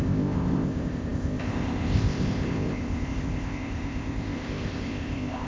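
Steady low rumble with a constant low hum, like building machinery or ventilation.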